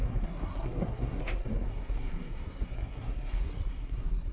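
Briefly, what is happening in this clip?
A car driving on a wet road, heard from inside the cabin: a steady low rumble of tyres and engine.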